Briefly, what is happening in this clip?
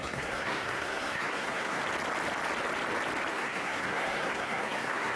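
A string orchestra's last chord cuts off.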